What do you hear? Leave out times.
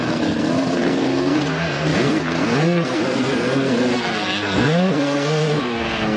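Suzuki RM250 two-stroke motocross bike's engine revving up and down as it is ridden round a track, its pitch rising and falling with the throttle.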